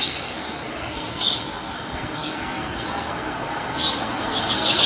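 Small birds chirping in short bursts every second or so, over a steady low rumble of road traffic from a nearby main road.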